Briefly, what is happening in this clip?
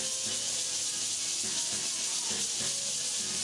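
Cicada chorus: a dense, steady, high-pitched buzzing hiss that holds at an even level throughout.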